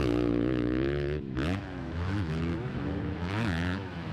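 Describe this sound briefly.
Motocross bike engines revving hard around a supercross track, the pitch repeatedly climbing and dropping as the riders work the throttle through jumps and corners.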